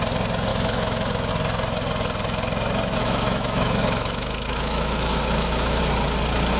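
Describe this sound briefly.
Walk-behind mulching machine's small petrol engine running steadily under load as its cutter works through tall grass and weeds. The engine note shifts slightly a couple of times.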